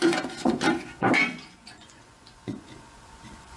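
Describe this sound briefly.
Lacquer thinner poured from a metal can into a small steel mini-bike fuel tank, a faint trickle and drip.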